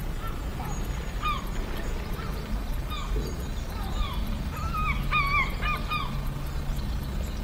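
Distant waterbirds calling from the lake: faint, short, slightly falling calls, a few spaced out, then a quick run of about six in the middle.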